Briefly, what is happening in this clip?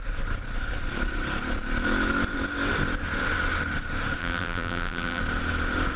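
KTM off-road motorcycle engine running under way, its pitch rising and falling as the throttle is opened and closed, over a dense low rumble.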